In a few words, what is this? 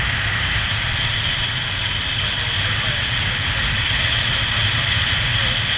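wind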